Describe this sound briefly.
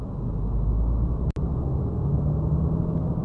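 Cab noise of a KAMAZ 54901 tractor unit on the move: a steady, muffled rumble of the diesel engine and the road, with a few louder low thumps. The truck slows almost to a stop and pulls away again.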